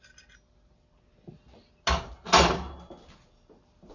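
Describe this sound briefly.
Kitchen dishes being handled: a few light clicks.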